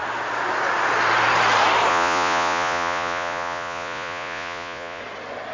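A road vehicle driving past, its tyre and engine noise swelling to a peak about one and a half seconds in and then fading away.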